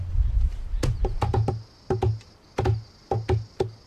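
Sickles chopping fresh leafy plant stems on a wooden block, about fifteen quick irregular strikes, each a sharp knock with a dull thud. The plants are being cut fine, to about an inch, so that they rot quickly into liquid manure.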